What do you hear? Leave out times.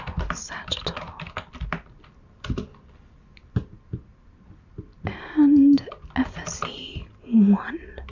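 Typing on a laptop keyboard, close to the microphone.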